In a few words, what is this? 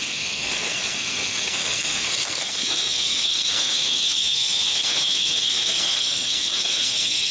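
insects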